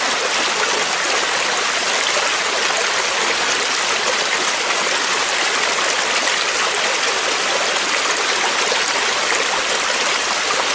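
Steady rushing of running water, like a small stream, at an even level with no other events.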